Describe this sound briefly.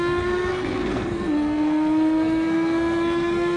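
Superbike engine at full throttle, revving high and climbing in pitch as the bike accelerates, with three quick upshifts that each drop the pitch.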